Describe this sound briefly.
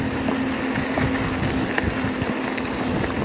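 Mountain bike rolling over a dirt trail: tyres crunching on grit, scattered knocks and rattles from the bike, and wind on the microphone, with a steady low hum underneath.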